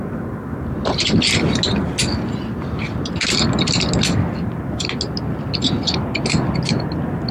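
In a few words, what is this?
cookware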